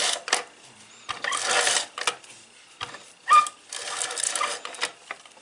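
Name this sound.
tape runner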